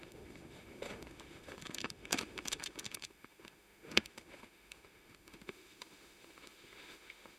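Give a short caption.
Mountain bike rolling down a rocky trail: tyres crunching over grit and sandstone.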